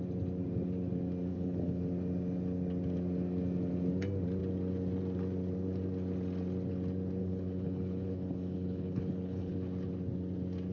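John Deere 17D mini excavator's diesel engine running steadily at a constant speed, with a brief wobble in pitch and a click about four seconds in.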